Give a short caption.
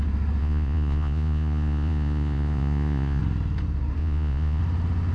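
Motorcycle engine running steadily on the ride.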